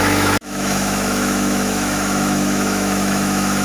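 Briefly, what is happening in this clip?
Jewellery polishing machine running steadily: a motor hum under the swish of steel polishing media churning through soapy water.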